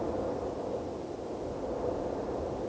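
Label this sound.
ambient noise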